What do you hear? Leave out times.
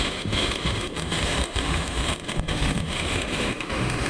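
Stick-welding arc crackling and sizzling as the electrode burns along the edge of a steel plate.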